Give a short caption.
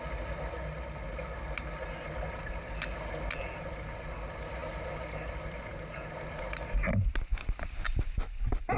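Steady hum of an indoor swimming pool hall, with a few sharp clicks.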